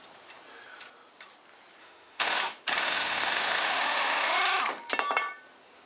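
Pneumatic impact wrench running out a loosened 18 mm caliper bracket bolt: a short burst about two seconds in, then a run of about two seconds whose pitch rises as it speeds up, and a few clicks as it stops.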